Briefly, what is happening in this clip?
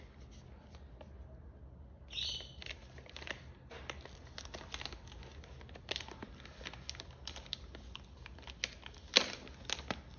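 Clear plastic bag crinkling and rustling as an audio interface is handled and unwrapped from it, with scattered sharp handling clicks.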